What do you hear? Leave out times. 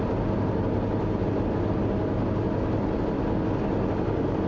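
Steady drone of a semi-truck's diesel engine with tyre and road noise, heard inside the cab while driving at an even pace, with a constant hum.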